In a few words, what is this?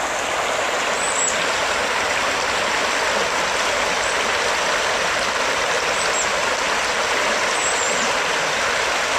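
creek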